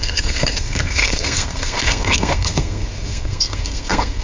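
A tarot deck and its packaging being handled: scattered small clicks, taps and scratchy rustles of card and cardboard.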